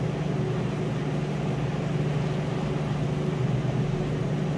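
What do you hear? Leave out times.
Steady mechanical hum: a low drone with a few fixed tones over a noisy hiss, unchanging and with no rise or fall of waves.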